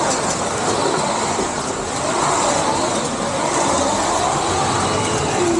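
Electric slot car motors whining around the track, their pitch rising and falling as the cars speed up and slow down, over a steady rushing noise.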